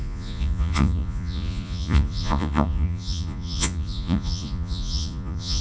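A few sharp metal clicks from small channel-lock pliers being adjusted and handled. From about halfway through, a bird chirps over and over in short high notes, about two a second.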